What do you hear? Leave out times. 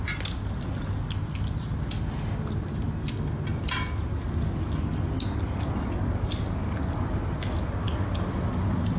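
Forks and spoons clinking and clicking against plates and bowls, a dozen or so sharp separate clinks scattered through, over a steady low hum.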